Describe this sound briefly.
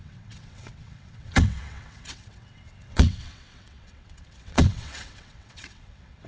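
Axe chopping into a standing hardwood tree trunk.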